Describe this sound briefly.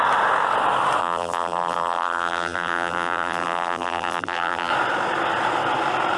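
Helicopter noise heard from right beneath it, from a lineman suspended on a line below the aircraft.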